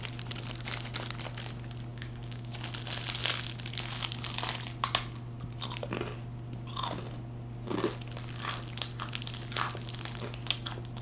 University of Colorado Boulder, Regent Drive, Boulder, CO, USA - Newton Court